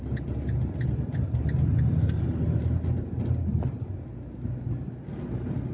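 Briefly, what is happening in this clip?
Car engine and road noise heard inside the cabin while driving, swelling and easing as the car speeds up and slows.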